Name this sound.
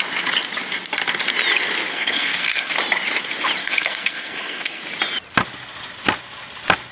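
mallet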